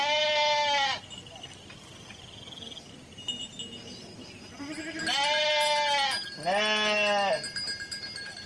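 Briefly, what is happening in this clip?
Garut sheep bleating.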